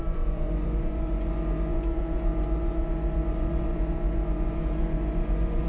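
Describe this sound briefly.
Cat 289D compact track loader's diesel engine running steadily under load while it drags a chained log.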